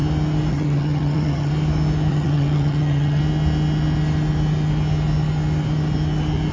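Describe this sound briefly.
PASCO SF-9324 mechanical wave driver, fed by a sine wave generator, humming a steady tone as it shakes a stretched string.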